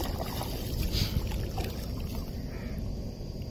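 Water sloshing and lapping as a nylon cast net is drawn in through shallow water, with a couple of small splashes.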